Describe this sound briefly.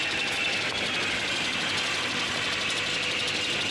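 Steady rain hiss with a high, slowly wavering whine from the boom truck's hydraulic crane running, and a few faint knocks.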